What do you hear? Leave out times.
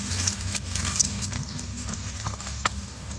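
Puppy gnawing on the dry, fibrous base of a palm frond, giving scattered crunching clicks over a steady low hum.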